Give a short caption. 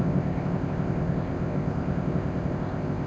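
Steady in-flight cabin noise of a Boeing 787-9 airliner at cruise: a constant rush of airflow and engine drone.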